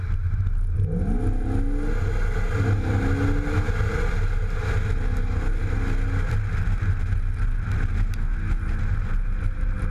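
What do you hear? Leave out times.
Exhaust of a 2015 Audi A7 3.0 BiTDI with a twin-turbo V6 diesel and sport exhaust, on the move. The engine note climbs in pitch and drops back several times as the car accelerates and eases off, over a steady low road rumble.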